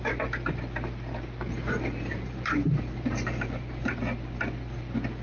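A back scratcher with a green plastic head scratching a cat's head and chin: faint, irregularly spaced clicks and light scrapes.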